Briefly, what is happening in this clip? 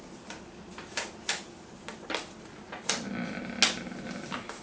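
Sheet of adhesive sticker paper being handled and peeled from its backing: scattered crisp clicks and crackles.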